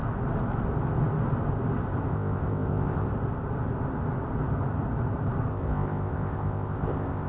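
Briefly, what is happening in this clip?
Steady low rumble of a moving vehicle, even throughout.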